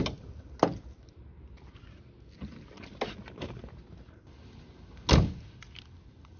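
Handling noises at a car as a courier's thermal delivery bag is picked up: a few scattered clicks and knocks, then one much louder thud about two-thirds of the way through.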